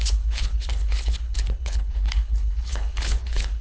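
A deck of large tarot cards being shuffled by hand, cards slid from one hand to the other in a quick run of soft slaps and flicks, several a second.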